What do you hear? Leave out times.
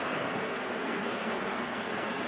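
Passenger train hauled by an EP07 electric locomotive rolling in past the platform.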